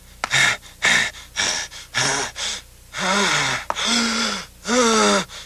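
A man's voice gasping, with several short sharp breaths, then three drawn-out groans in the second half.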